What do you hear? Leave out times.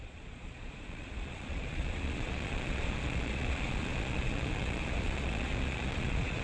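Steady roar of a river waterfall and whitewater rapids pouring over a rock ledge.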